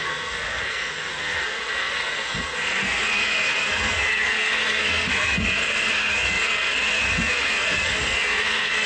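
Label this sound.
hand mixer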